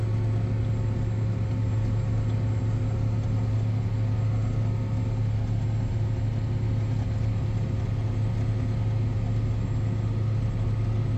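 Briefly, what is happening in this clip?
John Deere 9300 four-wheel-drive tractor's diesel engine running steadily under heavy load, pulling a mulch ripper about 12 inches deep, heard from inside the cab as an even low drone.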